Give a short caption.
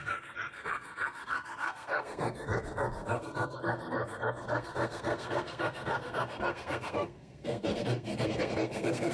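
Japanese pull saw crosscutting a red oak board by hand.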